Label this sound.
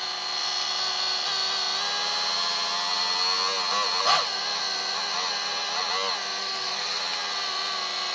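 electric motor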